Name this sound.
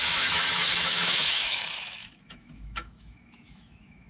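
power tool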